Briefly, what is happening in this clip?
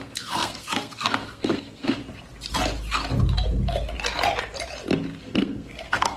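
Hard ice cubes bitten and crunched close to the microphone.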